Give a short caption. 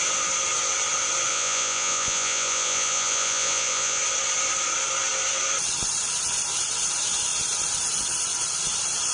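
Band sawmill running steadily: a constant mechanical drone with a high whine from the spinning blade and drive, with no cut into the wood heard.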